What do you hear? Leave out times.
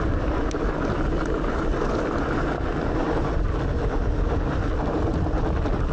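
Steady rush of wind buffeting the microphone while riding a mountain bike, with a low rumble from the ride.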